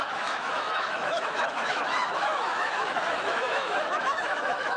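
Sitcom studio audience laughing together after a punchline: many overlapping chuckles, steady in level.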